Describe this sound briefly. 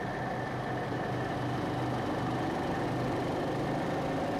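Go-kart engine running while the kart is driven around the track, its pitch rising and falling as the throttle is opened and eased through the corners, with a steady high whine alongside.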